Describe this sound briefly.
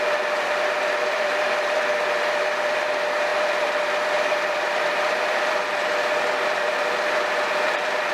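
Rockland engine lathe running with its spindle turning: a steady machine hum with a constant whine that holds the same pitch throughout.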